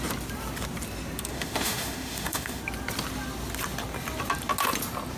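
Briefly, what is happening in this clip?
Groceries being handled in a shopping cart: light scattered clicks and knocks of cans and cartons.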